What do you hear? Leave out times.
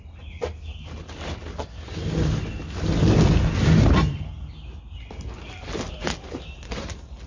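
Handling noise from a heavy cardboard box holding a floor jack being slid across a pickup truck bed and carried off: scattered scrapes, knocks and footsteps.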